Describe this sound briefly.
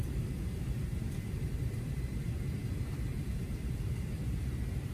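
Steady low rumble of engine and airflow noise inside the cabin of an Airbus A380-800 climbing after takeoff.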